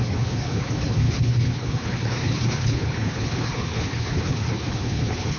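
Steady low rumble of a tram running along wet rails, heard from inside the car.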